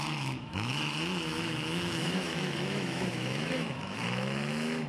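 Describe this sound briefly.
Engines of compact demolition-derby cars, loud, revving up and down in quick rising and falling sweeps again and again.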